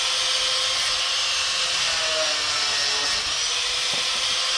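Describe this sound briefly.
Corded angle grinder grinding away plastic inner wheel-arch lining, in three long runs. Each run starts with a rising whine and winds down with a falling whine when the trigger is let go. The whine dips in pitch for a while during the long middle run.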